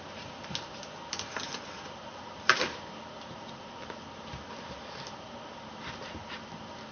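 Kittens playing at a fabric curtain: faint scratches and small clicks of claws and paws, with one louder scraping rustle a little under three seconds in.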